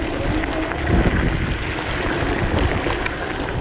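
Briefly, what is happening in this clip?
Kaabo Mantis Pro electric scooter riding over a dirt and gravel trail: wind buffeting the microphone over the rumble of the tyres.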